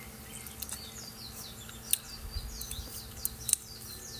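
Small birds chirping over and over, short quick falling calls, with a few sharp clicks in between.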